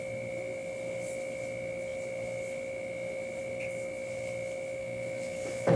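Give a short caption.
A faint, steady electrical hum made of two constant tones, one mid-pitched and one high.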